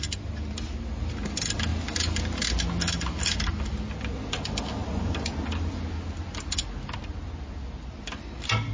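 Irregular metallic clicks and clinks of a socket wrench and extension turning a steel stud bolt into a Toyota Prado 78's knuckle arm, with a sharper clank about eight seconds in. The stud is going in stiffly, and the owner fears he has started it crooked.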